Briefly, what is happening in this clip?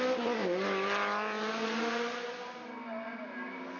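Small saloon race car's engine at high revs under hard acceleration.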